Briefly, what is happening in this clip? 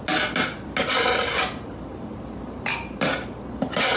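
Flour being scooped with a measuring cup and tipped into a mixing bowl.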